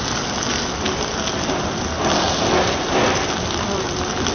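Chicken wings sizzling on a charcoal grill as they are basted with barbecue sauce: a steady, crackling hiss.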